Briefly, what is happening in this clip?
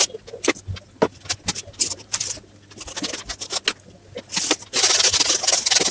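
A paintbrush scratching and swishing across a stretched canvas in strokes.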